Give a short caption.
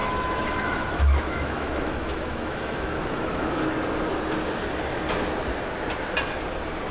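Boeing 777 jet airliner on its landing rollout after touchdown.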